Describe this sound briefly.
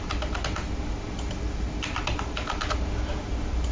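Keystrokes on a computer keyboard.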